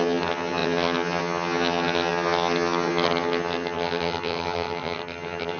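Dump truck driving past close by on a city street: its engine running with a steady tone under broad road and engine noise that stays loud and eases slightly near the end.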